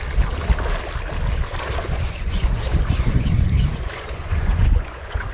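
Wind buffeting the microphone in uneven gusts, over the lapping of lake water.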